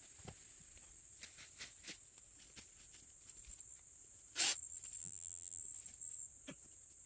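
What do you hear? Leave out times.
Insects buzzing steadily at a high pitch.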